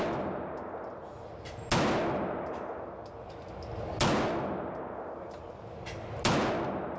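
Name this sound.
pistol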